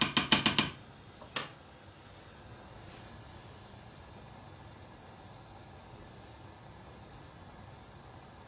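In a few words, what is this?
spoon in can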